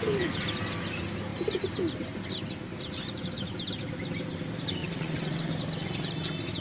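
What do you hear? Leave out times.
Jacobin pigeons cooing in a wire cage, a few low rising-and-falling coos, over a constant chatter of many short high chirps from small birds.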